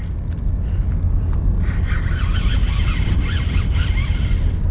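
Wind buffeting an action-camera microphone: a steady low rumble, with faint voices in the middle.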